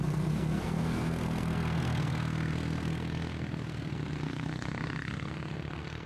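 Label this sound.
ATV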